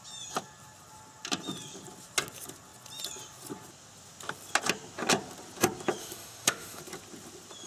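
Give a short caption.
A hand ratchet with an 8 mm socket unscrewing the small bolts of a fuel pump access cover.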